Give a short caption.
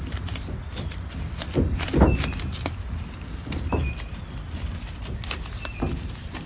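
Gloved hands handle and press a wet fiberglass pipe-repair wrap around a metal tube, making faint rustling with small clicks and a few light knocks.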